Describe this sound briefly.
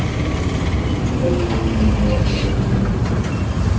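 Street traffic noise: the steady low rumble of a vehicle engine running nearby.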